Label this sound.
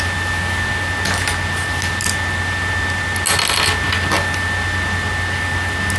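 Lego bricks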